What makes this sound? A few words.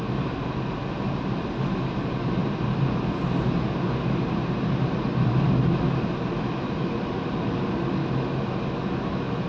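car interior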